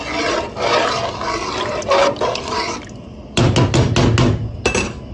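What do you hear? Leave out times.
A metal spoon clinking and scraping in a steel cooking pot of spiced water and potatoes.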